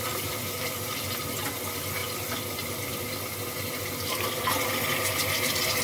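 Hot oil sizzling steadily in an aluminium pressure cooker as raw mutton pieces are dropped into the fried ginger-garlic masala, with a light knock a little past four seconds in.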